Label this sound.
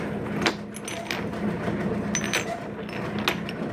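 rocks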